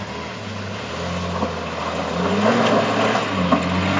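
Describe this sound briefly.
Chevrolet S-10 Blazer's engine revving up and down in steps as it climbs a rutted mud track, getting louder as it comes up and passes close by. A few sharp knocks stand out along the way.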